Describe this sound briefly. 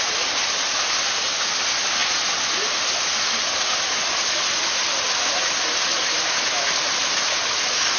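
Small artificial waterfall pouring steadily into a rock-edged pond, an even hiss of falling water.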